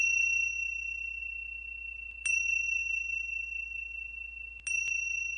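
A high-pitched chime struck three times, about two and a half seconds apart, each strike ringing on a steady tone and fading slowly.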